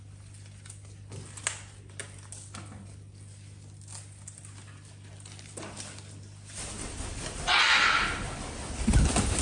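Parrots chewing and tearing corn-plant leaves: faint scattered clicks and rustles. About eight seconds in comes a loud, short, harsh burst, and near the end a few low thumps of wings as a macaw lands.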